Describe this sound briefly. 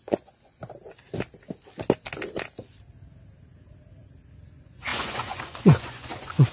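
Crickets chirring steadily.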